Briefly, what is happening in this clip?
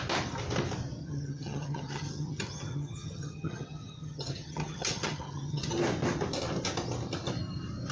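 Plastic fairing panels of a Kymco Super Z 125 scooter being worked into place by hand: irregular clicks and knocks of plastic against plastic, a few of them sharper, as the panel clips are pushed home.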